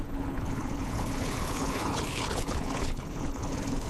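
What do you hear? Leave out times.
An electric mountain bike being ridden along a forest trail: steady rolling noise with frequent rattles and clicks from the bike over rough ground, and a steady low hum throughout.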